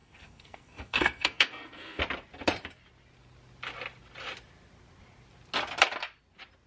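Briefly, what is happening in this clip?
Irregular clicks, knocks and clatter of hard objects being picked up and set down.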